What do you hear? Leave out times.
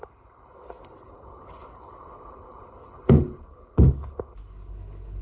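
Gloved fingers rubbing a white paste into the rough face of a rowan wood section, a scratchy rubbing in several spells.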